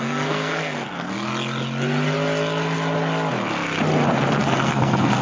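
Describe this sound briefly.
Mega truck's engine revving hard.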